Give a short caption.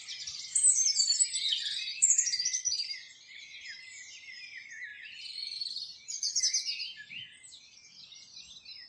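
A busy chorus of small songbirds chirping and twittering over one another.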